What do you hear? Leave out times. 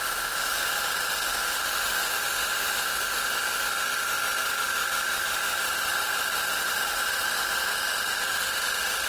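Peake Engines Nano, a tiny brass steam engine running on compressed air at about 2.5 bar, turning fast and steadily with a buzzing note and a hiss of air.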